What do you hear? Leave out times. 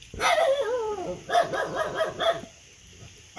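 Puppy barking: many short, sharp barks spread irregularly.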